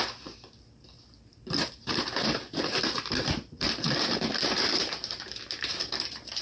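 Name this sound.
coffee beans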